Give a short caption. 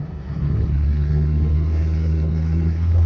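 Motorcycle engine running under way at road speed, heard from the rider's on-board camera with wind and road noise. The engine note shifts up and down several times as the bike slows and picks up speed in traffic.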